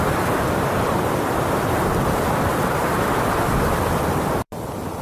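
Steady rushing noise laid under the picture. It cuts out abruptly for an instant a little before four and a half seconds in, then comes back somewhat quieter.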